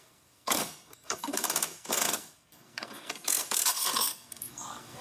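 Several short bursts of rapid metallic clicking and clanking from the mounting bolts on an outboard motor's transom bracket being worked with a hand tool.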